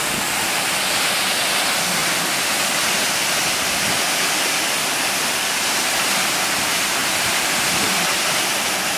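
Waterfall's rushing water, a steady even rush.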